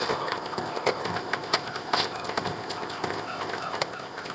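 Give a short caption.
A flock of seabirds calling over open water: many short, overlapping calls, with scattered sharp clicks.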